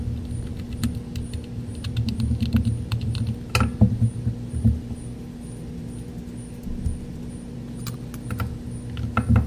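Small screwdriver undoing the back-cover screws of a rugged Sonim XP5S phone, then the back cover and battery being lifted off: scattered small clicks and scrapes, with a sharper click about three and a half seconds in and a louder one near the end.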